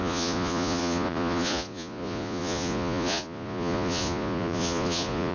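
Rustling and swishing of clothes being handled and unfolded, a run of short scuffs with a sharper swish about one and a half seconds in.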